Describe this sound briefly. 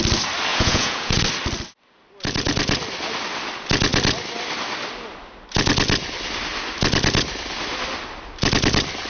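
Gunfire on a firing range. A few rapid rifle shots come first.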